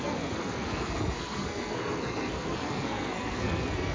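Fast floodwater rushing steadily through streets between houses, as an even wash of water noise.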